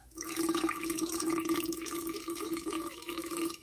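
A thin stream of water trickling from a plastic bottle into a glass jar of flour, a slow, steady pour as water is weighed out for a sourdough starter.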